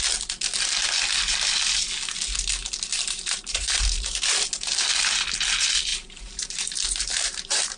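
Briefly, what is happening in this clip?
Trading card pack wrappers being torn open and crinkled, with irregular sharp crackles and rustling and occasional low handling thumps.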